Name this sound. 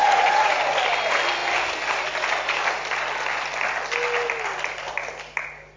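applause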